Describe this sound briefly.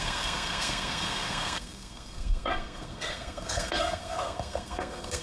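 Shredded potatoes sizzling in a frying pan.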